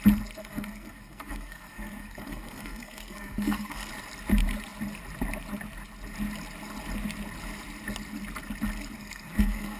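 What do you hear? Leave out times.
Water rushing past and waves slapping against the hull of a small Sabot sailing dinghy sailing fast through chop.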